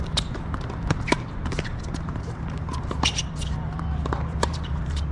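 Tennis on an outdoor hard court: a string of sharp knocks from the ball bouncing and being struck, the loudest about a second in and again past the middle, with lighter footstep taps, over a steady low rumble.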